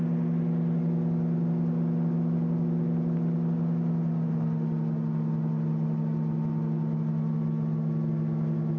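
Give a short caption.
RAF 2000 GTX SE gyroplane's engine and pusher propeller droning steadily in flight, heard from the cockpit.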